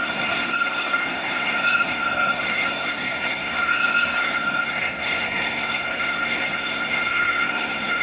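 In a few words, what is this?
jet engine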